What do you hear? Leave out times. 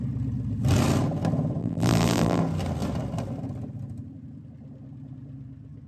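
2014 Ford Coyote 5.0-litre V8 running on an engine stand through open headers on its first start, with no bad noises.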